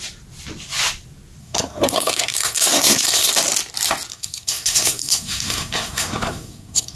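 Packaging being torn and crinkled as the coiled power cord is pulled free from the back of a flat-screen TV, loudest for a second or two near the middle, with one sharp click near the end.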